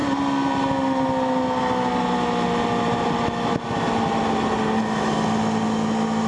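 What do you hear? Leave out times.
Sport motorcycle engine heard from onboard at track speed, with wind rush.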